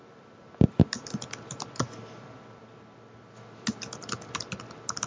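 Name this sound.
keyboard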